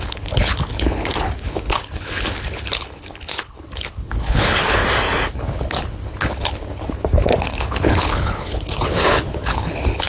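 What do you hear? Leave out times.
Close-up chewing and biting sounds of a person eating rice with chicken liver curry by hand: many short wet clicks and crunches. Fingers mixing rice and curry in a steel plate and bowl add soft squishing.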